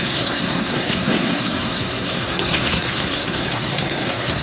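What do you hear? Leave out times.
Chicken karaage deep-frying in hot oil: a dense, crackling sizzle.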